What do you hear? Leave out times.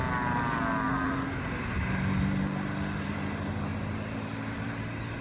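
Airbus A320neo's Pratt & Whitney PW1100G geared turbofan engines running at low taxi power as the airliner rolls along the taxiway: a steady jet whine over a broad rumble.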